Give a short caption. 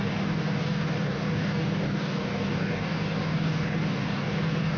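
Dawlance microwave oven running on full high power with its cover off: a steady low electrical hum that holds even throughout.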